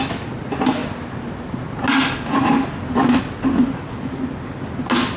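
Scissors snipping through a thin plastic soda bottle, about seven short, crisp cuts at uneven intervals as small slots are made in it.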